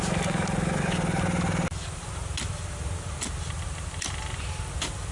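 An engine runs steadily for about the first two seconds, then cuts off abruptly. After that a short-handled hand hoe chops into dry, hard soil in regular strokes, a sharp hit about every 0.8 seconds.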